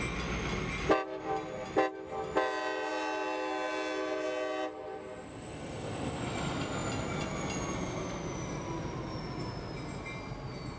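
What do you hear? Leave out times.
Locomotive air horn, a Nathan K5LA multi-chime, sounding a run of long blasts with a short one before the last: the grade-crossing warning as the train approaches. The crossing's mechanical bell rings steadily under the horn while the gates lower, and the locomotive's diesel rumbles beneath it all.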